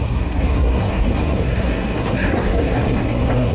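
Steady low rumble of engine and road noise heard inside the cab of a moving van.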